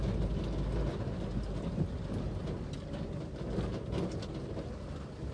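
Fire truck cab noise: the engine's deep rumble, which drops away about a second in, under a steady rushing noise with scattered clicks and rattles.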